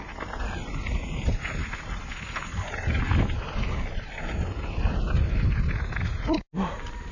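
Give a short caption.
Wind buffeting the microphone over the rumble and crunch of tyres rolling along a dirt and gravel track, surging and easing unevenly.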